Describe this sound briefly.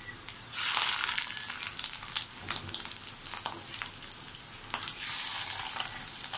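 Fish-roe fritter batter sizzling as it deep-fries in hot mustard and refined oil in a kadai.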